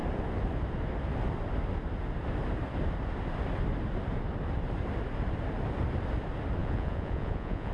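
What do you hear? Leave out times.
Wind buffeting a bicycle-mounted camera's microphone on a fast road-bike descent: a loud, steady rush of wind noise, heaviest in the low range.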